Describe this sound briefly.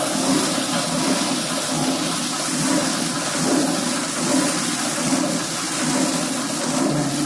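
Mini thresher machine running steadily, a continuous rushing noise of the machine working through the crop.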